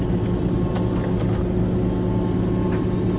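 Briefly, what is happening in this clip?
Heavy rollback tow truck's engine running at a steady speed, a constant low hum with steady overtones.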